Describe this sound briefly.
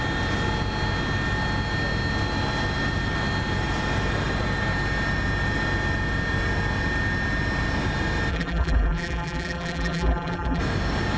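Agusta A109S Grand helicopter in flight, heard from inside the cockpit: a steady, loud blend of twin-turbine whine, with several constant high tones, over the low rumble of the rotor.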